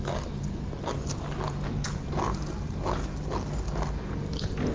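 A person chewing raw vegetables with the mouth close to the microphone: soft, irregular crunches and wet mouth clicks, the sharpest about two seconds in.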